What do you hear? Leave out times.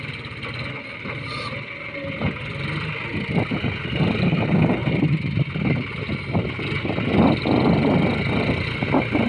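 John Deere tractor's diesel engine running while its front loader scoops and lifts a bucket of sand; the engine sound swells and drops as the load comes on and off.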